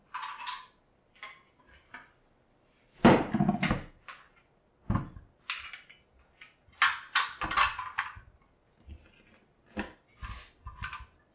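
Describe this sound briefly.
All-metal hand-crank pasta machine being set down on a board and its crank handle fitted: a string of sharp metal clanks and knocks.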